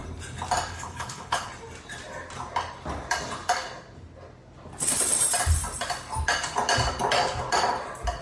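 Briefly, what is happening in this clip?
A utensil clinking and scraping against a bowl as eggs are stirred, in quick irregular taps.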